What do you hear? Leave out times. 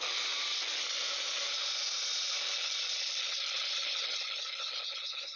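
A few clicks and knocks as the mini blender's cup is fitted onto its base.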